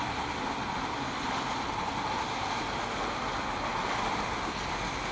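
Cars driving past on a rain-wet road, their tyres hissing on the wet pavement over a steady rush of noise, swelling slightly about three and a half seconds in.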